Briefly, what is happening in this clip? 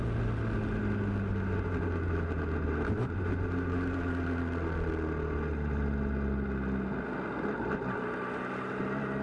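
Formula Renault 2.0 racing car's four-cylinder engine heard onboard.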